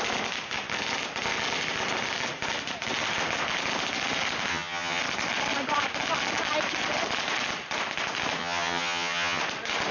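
Firecrackers going off in a dense, continuous rapid crackle of bangs.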